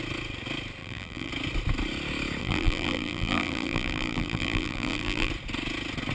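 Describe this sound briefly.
Enduro motorcycle engine running and revving up and down while riding a rough dirt trail, with scattered knocks and rattles from the bike going over bumps, heard from a camera mounted on the bike.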